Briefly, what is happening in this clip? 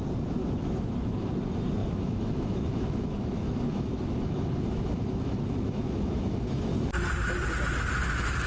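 Steady airplane cabin noise: the even low rumble of an aircraft in flight, heard from inside the cabin.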